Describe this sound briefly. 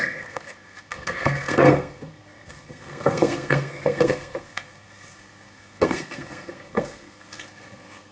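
Shopping and gift bags rustling and crinkling in repeated bursts as items are pulled out and handled.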